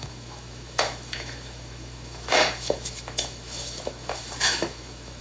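A few light clicks and handling noises from a USB cable being fitted to a plastic USB Wi-Fi adapter standing in its dock, the sharpest click about two seconds in, over a faint low hum.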